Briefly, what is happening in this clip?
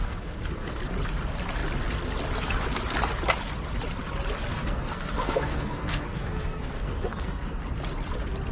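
Sea water washing steadily against a rocky shore, a constant rushing hiss.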